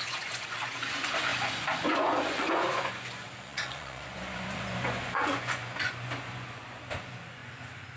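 Water splashing and sloshing in a metal basin as whole carp are rinsed and lifted out, loudest about two seconds in. This is followed by a few sharp knocks as the fish are laid in a stainless steel tray.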